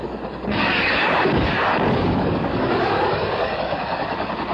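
Helicopter gunship passing low overhead, a loud rush starting about a second in whose pitch sweeps down and back up as it goes by, with a rapid rattle running through it.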